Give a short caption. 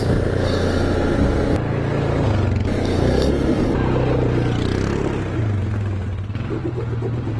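Yamaha Grizzly 700 ATV's single-cylinder four-stroke engine running as the quad is ridden slowly, engine speed rising and falling with the throttle, with some clatter.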